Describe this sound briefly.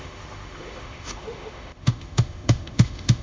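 Cleaver chopping chilies on a wooden board in quick taps.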